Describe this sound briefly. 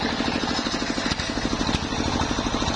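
Stationary single-cylinder diesel engine running steadily, belt-driving a homemade table circular saw whose blade rips through planks of waru (sea hibiscus) wood. The sawing noise comes and goes in stretches as the boards are fed through, over the constant engine beat.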